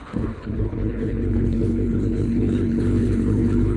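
Sport motorcycle engine idling steadily. It comes in suddenly about a third of a second in, then holds an even idle.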